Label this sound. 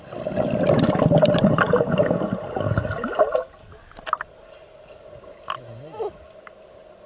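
water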